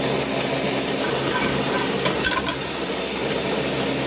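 Countertop blender running steadily, its motor humming as it grinds toasted morita chiles. A few light clicks come around two and a half seconds in.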